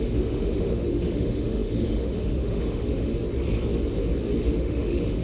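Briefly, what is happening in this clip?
Steady low rumble of wind buffeting the microphone, mixed with road noise, while coasting fast downhill into a headwind.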